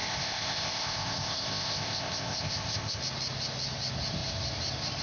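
Summer insects chirping in a fast, even pulsing rhythm, about five pulses a second, that becomes clear about two seconds in, over a steady low hum.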